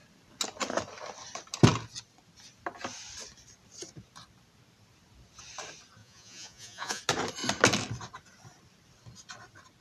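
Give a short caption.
Model building wall sections being handled and fitted together by hand: scattered clicks and knocks.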